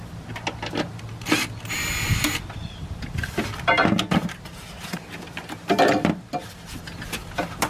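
Clicks, knocks and scraping as hands and tools work the plastic and metal intake parts at the throttle body of a Ford F150 engine during removal of the air intake assembly, with a brief harsh rasp about one and a half seconds in and a steady low hum underneath.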